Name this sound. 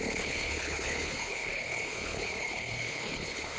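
buffer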